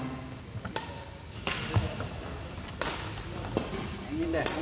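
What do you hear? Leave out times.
Badminton rackets striking shuttlecocks in a repeated feeding drill.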